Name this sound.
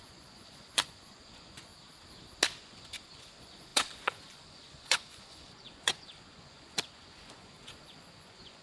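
hoe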